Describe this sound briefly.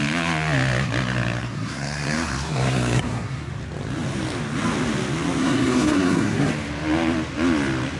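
A 450cc four-stroke KTM motocross bike's engine revving hard and backing off as it is ridden through sand corners and over jumps, with several loud passes that rise and fall in pitch.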